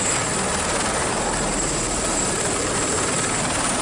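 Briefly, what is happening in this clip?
Helicopter running on the ground with its rotor turning: a loud, steady rush of turbine and rotor noise.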